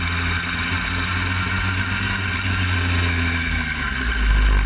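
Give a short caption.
Sport motorcycle engine heard from on board, accelerating and shifting up through the gears, its pitch rising and dropping back again and again, with a rushing noise of wind over the bike.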